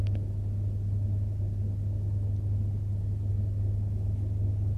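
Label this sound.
machine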